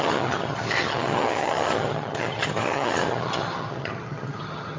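Drain snake cable being pulled back out of a clogged drain line, rattling, whirring and scraping through the pipe in surges. The surges are loudest in the first three seconds and die down after that.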